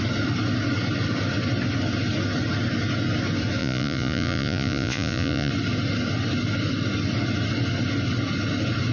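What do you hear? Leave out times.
A small motor running steadily, a constant low hum with a rushing noise.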